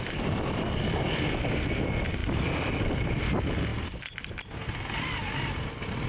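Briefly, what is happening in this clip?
Motorcycle engine running while riding through city traffic, with road and wind noise on the microphone.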